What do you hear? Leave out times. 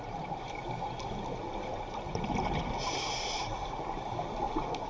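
Scuba diver breathing through a regulator underwater.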